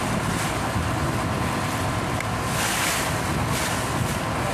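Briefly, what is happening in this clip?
Ferry boat underway at speed: the engine runs under water rushing and splashing along the hull, with wind gusting on the microphone.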